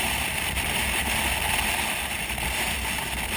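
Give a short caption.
Motorcycle cruising at road speed: a steady rush of wind over the microphone with the engine's low drone underneath, unchanging throughout.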